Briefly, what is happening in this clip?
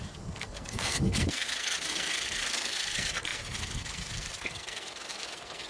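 Corrosion being scrubbed off the inside of an aluminium mast tube by hand with abrasive.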